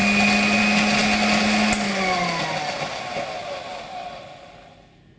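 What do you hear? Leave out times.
Electric hand mixer switched on with a click.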